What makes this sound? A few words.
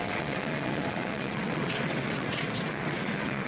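street ambience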